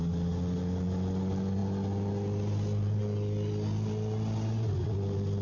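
An engine running steadily, its pitch rising slowly, with a brief dip about five seconds in.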